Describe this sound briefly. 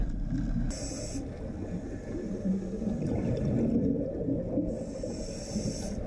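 Muffled underwater sound of scuba divers' exhaled regulator bubbles, a dense low rumbling and gurgling, with a few short higher hisses.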